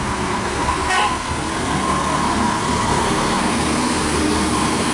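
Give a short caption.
Heavy road traffic: diesel trucks, buses and motorbikes running past, with vehicle horns tooting.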